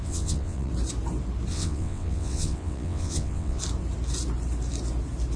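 Oyster mushroom clusters being torn apart by hand: faint, irregular crisp crackles and soft rustling as the stems split.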